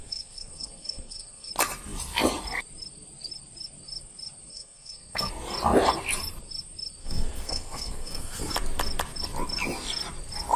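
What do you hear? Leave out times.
Insects chirping steadily, a high chirp repeating at an even rhythm over a constant high hum.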